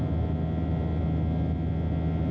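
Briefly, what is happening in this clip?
Steady cabin drone of a Boeing 737-800 in its climb after takeoff, heard inside the cabin: the CFM56-7B engines at climb power, a constant rumble with several steady humming tones.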